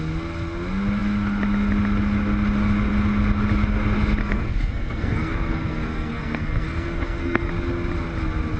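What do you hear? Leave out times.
Sea-Doo jet ski engine running under way, its note shifting with the throttle.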